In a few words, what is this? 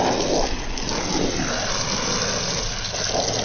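pressure washer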